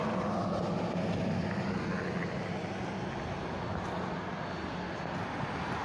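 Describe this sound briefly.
Street traffic: cars passing by.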